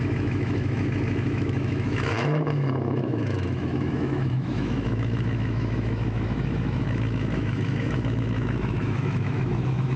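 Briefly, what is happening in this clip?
Chrysler 300C's swapped-in 6.1L SRT8 Hemi V8 running through a 3-inch to 2.5-inch exhaust with 5-inch tips, idling and revved several times.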